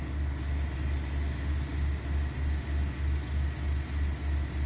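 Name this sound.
train diesel engine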